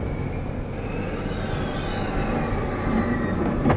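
Benchtop laboratory centrifuge: a steady low hum with faint whining tones gliding down in pitch, then a short click near the end as the lid is opened.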